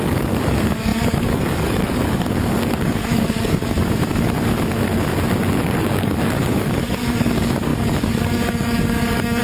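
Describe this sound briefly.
A DJI Flame Wheel 450 quadcopter's brushless motors and propellers, heard from a camera on the frame during flight: a steady, loud buzzing hum.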